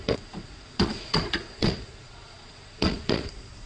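Plastic toy horse figure stepped across a hard floor: sharp knocks, mostly in pairs like hoofbeats, with a pause of about a second after the middle.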